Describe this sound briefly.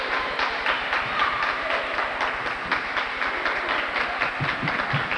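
Gymnasium game noise: crowd voices with many scattered claps and knocks.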